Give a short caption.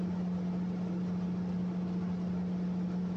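Cummins QST30 V12 diesel engine of a generator set running steadily at its rated speed of about 1800 rpm, a loud, constant drone that does not change.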